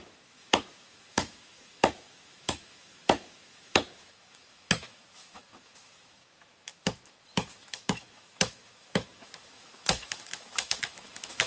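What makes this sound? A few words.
wood chopping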